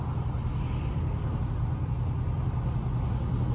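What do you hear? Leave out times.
2016 Camaro SS's 6.2-litre V8 cruising at about 55 mph, a steady low drone heard inside the cabin along with road noise.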